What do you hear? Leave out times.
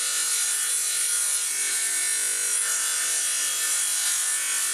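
Table saw ripping a long cut through a large sheet of board: a loud, steady, high-pitched cutting noise.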